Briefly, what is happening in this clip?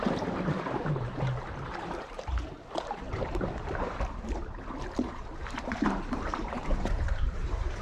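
Small waves lapping and sloshing against sandstone sea-cave rock around a kayak, with frequent sharp slaps of water.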